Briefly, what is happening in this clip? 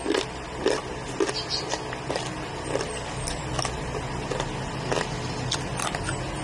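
Someone biting and chewing crisp lechon (roast pork).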